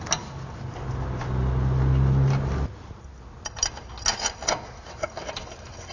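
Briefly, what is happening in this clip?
Clinks and clicks of an exhaust cutout and its hardware being handled and offered up against a freshly welded exhaust flange.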